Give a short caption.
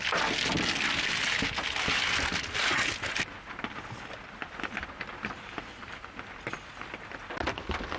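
Rain pattering, heavier in some stretches and lighter in others.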